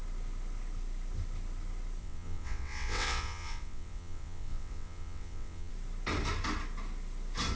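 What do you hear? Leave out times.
Knocking and rubbing of a small camera being handled up close and set in place.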